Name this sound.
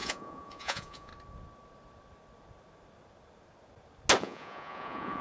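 rifle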